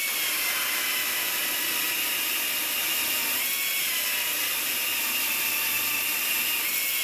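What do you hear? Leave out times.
Small grinder with a 3-inch pad and 36-grit disc, grinding body solder flush over a filled rust hole in sheet metal for a rough coarse cut.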